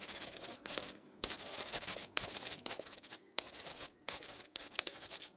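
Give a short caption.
Chalk scratching across a blackboard in a run of quick writing strokes, broken by short pauses between words.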